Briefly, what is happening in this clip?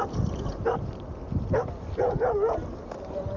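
A quick string of short, pitched yelping calls from an animal, over a low wind rumble on the microphone.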